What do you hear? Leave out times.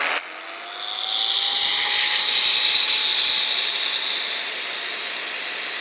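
Corded concrete-breaking drill (rotary hammer) switched on.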